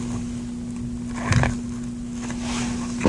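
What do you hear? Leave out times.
Soft rustling and small clicks of ribbon and a paper-wrapped chocolate box being handled as the ribbon is wrapped on.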